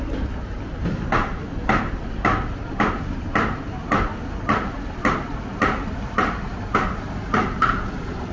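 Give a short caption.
Hard-soled footsteps on stone paving.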